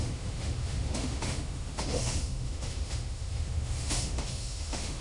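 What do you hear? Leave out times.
Container wagons of a narrow-gauge freight train rolling past: a steady low rumble broken by irregular clacks and knocks from the wheels on the track.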